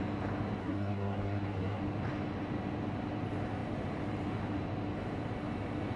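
Electric operator of an industrial overhead sectional dock door running as the door rises: a steady low mechanical hum over a constant background noise.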